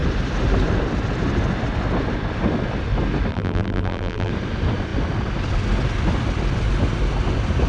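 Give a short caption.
Heavy wind noise buffeting the microphone over a Honda CRF250L's single-cylinder four-stroke engine running at a steady cruising speed of about 45 to 55 km/h.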